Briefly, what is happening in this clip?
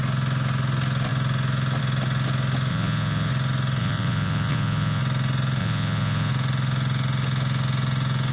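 An engine running steadily at an even idle.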